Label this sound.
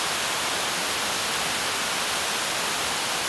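stream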